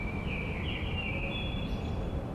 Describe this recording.
"Round five p.m. terrace with violin, bells and barking Lucy in the time of COVID19": soundscape. Chapter CLXXIV of Ascolto il tuo cuore, città. I listen to your heart, city, Wednesday, May 20th, 2021. Fixed position on an internal terrace at San Salvario district Turin. A violin is exercising in the south, shortly after 5 p.m. the bells ring out and Lucy barks and howls, as is her bad habit. More than one year and two months after emergency disposition due to the epidemic of COVID19. Start at 4:53: p.m. end at 5:24 p.m. duration of recording 30’43”